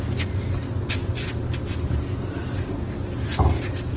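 Soft scuffs and steps of socked feet on carpet and a low carpet-covered balance beam, with one dull thump about three and a half seconds in as a foot lands on the beam, over a steady low room hum.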